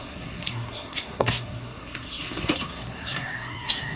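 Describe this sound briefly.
Mouth-close eating sounds: chewing, and a plastic spoon and fork clicking and scraping against the food and the paper meal boxes.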